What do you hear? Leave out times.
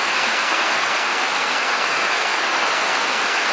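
Steady hiss of rain falling.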